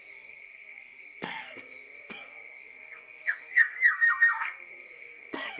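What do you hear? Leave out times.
Black-naped oriole calling.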